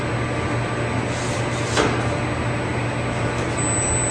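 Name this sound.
press brake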